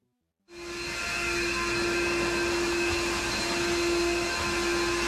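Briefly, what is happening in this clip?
Wet/dry shop vacuum running at a steady pitch.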